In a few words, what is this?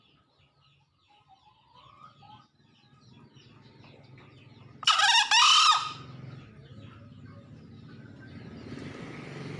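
junglefowl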